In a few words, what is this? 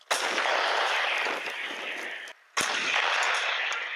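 howitzer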